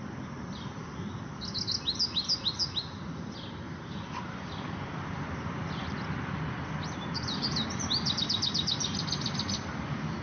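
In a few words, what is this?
songbird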